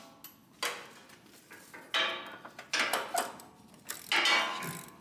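Ratchet and socket clanking and clattering on metal in four short bursts with a slight ring, as a tight spark plug on a mower engine is worked loose.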